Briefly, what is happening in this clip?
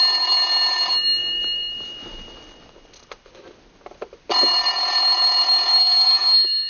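The bell of an old rotary-dial telephone ringing.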